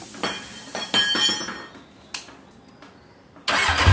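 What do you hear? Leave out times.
A few clicks of the key and switches.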